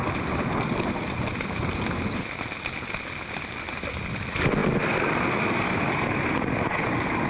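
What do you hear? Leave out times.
Thunderstorm wind and heavy rain beating on the tent fabric in a loud, continuous rush.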